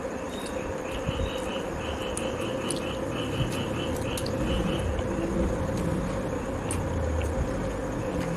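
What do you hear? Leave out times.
Close-up eating sounds: chewing with small wet mouth clicks, and fingers tearing a poori and scooping cabbage from the plate, over a steady background hum.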